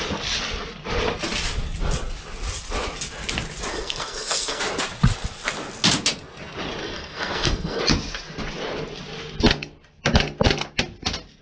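Footsteps and movement on dirt and gravel, then a string of sharp knocks and clicks in the second half, the loudest a quick cluster about nine to ten seconds in and one more near the end.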